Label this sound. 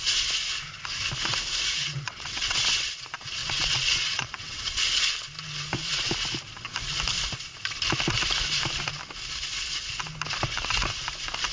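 skis on snow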